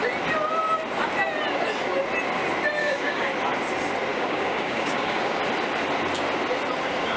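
Interior of an R160A subway car running between stations: a steady, loud rumble and rattle of the moving train.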